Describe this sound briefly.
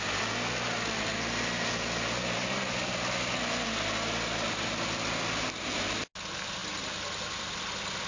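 Land Rover engines running and revving as the vehicles work through mud. Three edit cuts briefly break the sound.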